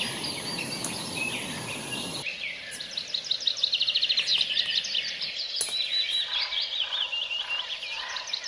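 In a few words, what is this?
songbird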